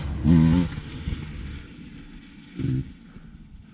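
Dirt bike engine blipped in short throttle bursts: one at the start, another about half a second in and a weaker one near three seconds in, running low between them.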